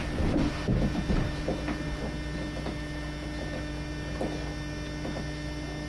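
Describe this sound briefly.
Steady electrical mains hum in a quiet room.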